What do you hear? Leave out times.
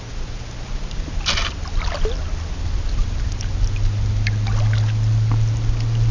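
Kayak paddling: water dripping and splashing off the paddle blades.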